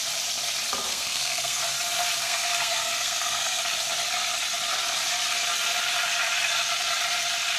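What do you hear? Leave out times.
Whole tinda gourds sizzling in hot oil in an aluminium karahi, a steady hiss.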